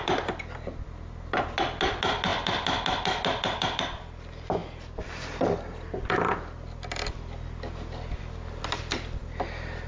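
Round wooden mallet tapping a bench chisel in quick, light strikes, about six a second, in two runs of a second or two each, chopping a corner of the wood clean. After that, a few scattered scrapes and knocks as the chisel pares by hand.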